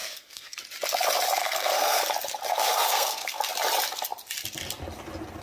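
Ceramic tumbling media poured into a tumbler barrel of agates: a dense clattering stream of small ceramic pieces clinking that starts about a second in and thins out toward the end, with a few low bumps near the end.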